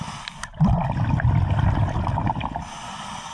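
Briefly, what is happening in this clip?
Scuba regulator breathing underwater.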